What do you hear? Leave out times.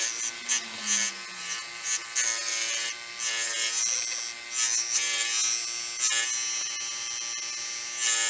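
A small electric power tool running steadily at one pitch, with a hiss that comes and goes as it works the piece.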